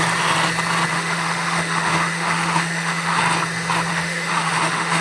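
Countertop kitchen blender running steadily at speed, churning a liquid flan mixture of eggs, cream cheese, condensed milk and evaporated milk.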